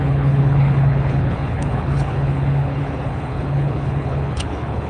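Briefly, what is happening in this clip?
Steady low mechanical hum, like a motor running, with a few faint sharp clicks.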